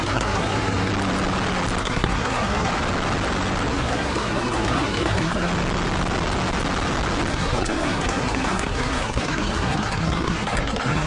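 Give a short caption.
Motorcycle engine running hard at speed, its note rising and falling again and again, with heavy wind rushing over the microphone. Loud throughout.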